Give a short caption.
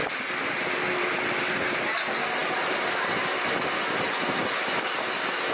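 Metal lathe running, its four-jaw chuck spinning with a threaded tractor top-link screw held by hand, in a steady machine-shop din with a few light clicks.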